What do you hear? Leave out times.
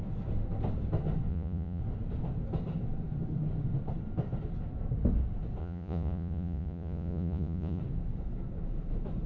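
Kintetsu 1021 series electric commuter train running, heard from inside the car: a steady rumble of wheels on the rails, with the clickety-clack of the wheels crossing rail joints now and then.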